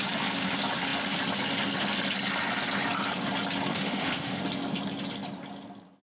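Water gushing steadily through a dry-trap tundish at about 18 litres a minute, beyond its 12 litre-a-minute rating, from a discharge pipe with an elbow just above the tundish. A steady low hum runs underneath, and the sound fades out near the end.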